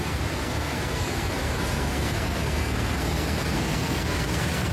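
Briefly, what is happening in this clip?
Low steady rumble of distant traffic with wind on the microphone, slowly growing louder.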